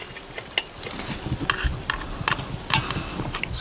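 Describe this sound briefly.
Irregular small clicks and clinks of metal hardware being handled and fitted on a weather-station mast.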